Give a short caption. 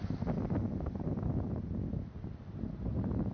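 Wind buffeting the microphone in a loud, ragged low rumble, over the wash of small surf breaking on the shore.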